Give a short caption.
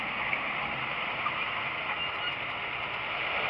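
John Deere 7530's six-cylinder diesel engine running as the tractor works the field with a seed drill.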